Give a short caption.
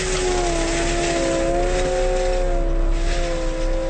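Skid steer forestry mulcher running under load, heard from inside the cab.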